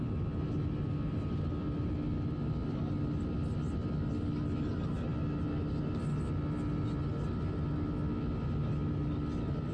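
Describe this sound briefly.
Airbus A320's jet engines at takeoff thrust, heard inside the cabin over the wing during the takeoff roll.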